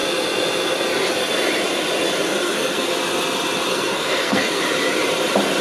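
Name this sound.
hot air gun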